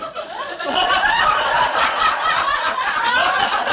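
An audience laughing together, the laughter swelling loudly about a second in.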